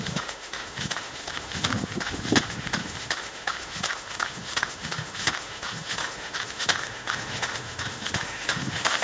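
A jogger's running footsteps, an even patter of about three footfalls a second, picked up by the camera he holds while he runs.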